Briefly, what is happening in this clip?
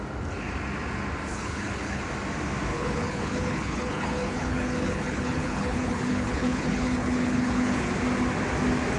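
Madrid Metro train at a station platform starting to pull out: a steady rumble that slowly grows louder.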